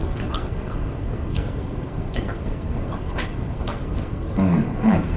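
Mouth sounds of eating boiled crawfish: soft chewing with small wet clicks and smacks, and a brief voice sound near the end.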